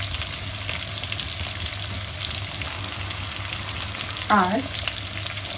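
Chopped onion, tomato and capsicum frying in hot oil in a pan: a steady sizzle with fine crackling.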